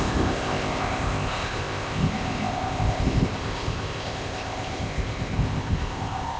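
Jet engines of a Boeing 737 airliner running at low taxi thrust as it turns onto the runway and lines up: a steady rumble with a thin, steady whine over it.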